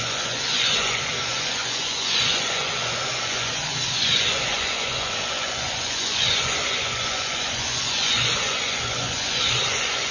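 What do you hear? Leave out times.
Dyson Supersonic hair dryer blowing steadily with a thin high whine, its comb attachment drawn down through wet hair.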